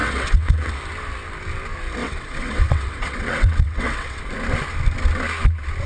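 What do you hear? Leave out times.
Two-stroke KTM 200 XC dirt bike engine heard onboard, revving up and down as the bike is ridden hard over rough trail, with many short knocks and clatters from the bike over bumps.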